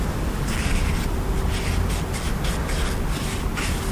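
Paper towel rustling and rubbing in short, irregular strokes as a small carburettor part is wiped clean by hand.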